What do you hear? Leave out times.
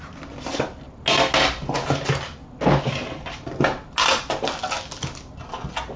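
Irregular bursts of tearing, rustling and clicking as the wrapping is torn off an Upper Deck Premier hockey card box and the box is handled and opened.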